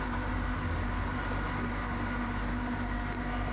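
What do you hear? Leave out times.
Euskotren 300-series electric train heard from inside the car as it pulls away, its traction motors giving a whine that rises slowly in pitch as it picks up speed. Under it runs a low rumble of the wheels on the track, with a few sharp clicks.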